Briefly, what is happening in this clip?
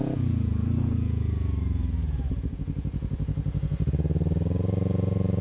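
Kawasaki Ninja 300's parallel-twin engine through a Stealth Performance slip-on exhaust.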